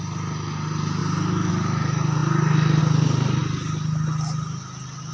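A motor vehicle engine passing by: a low, steady hum that grows louder to a peak about halfway through, then fades.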